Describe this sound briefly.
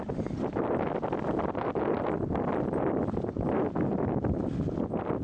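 A dog sled running over packed snow behind a team of huskies: a continuous scraping rush from the runners with frequent knocks and jolts. Wind buffets the microphone throughout.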